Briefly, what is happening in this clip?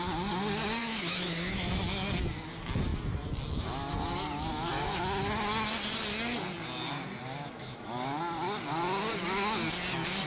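Several radio-controlled off-road race cars running around a dirt track, their small engines buzzing and revving up and down over one another.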